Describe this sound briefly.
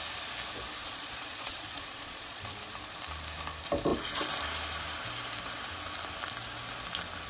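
Ripe plantain slices frying in hot oil in a pan: a steady sizzling hiss, with louder spells of crackling a few times as more slices go in.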